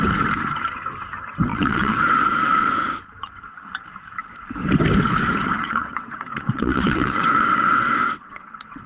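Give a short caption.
Scuba diver breathing through a regulator underwater.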